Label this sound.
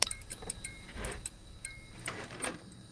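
workbench objects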